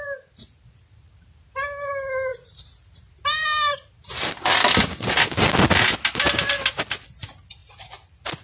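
A domestic cat meowing three times in short calls over the first four seconds. Then several seconds of rustling and clicking noise, louder than the meows, and a single sharp click near the end.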